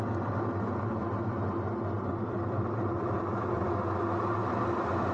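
Electrolux EWT604S top-load washing machine running with a steady hum. This is a machine that will not spin, a fault put down to a stuck gearbox upper bearing.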